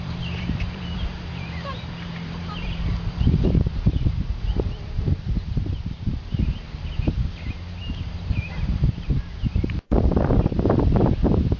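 Hoofbeats of a horse trotting on a lunge line over soft sand arena footing: repeated muffled low thuds that begin about three seconds in, with small birds chirping and a steady low hum before the hoofbeats start. The sound cuts out for a moment near the end.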